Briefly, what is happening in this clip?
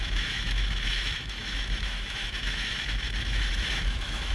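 Motorcycle on the move.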